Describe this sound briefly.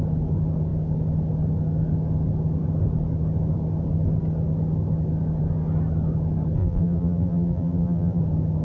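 A car cruising at a steady speed, heard from inside the cabin: an even drone of engine and tyre noise with a steady low hum.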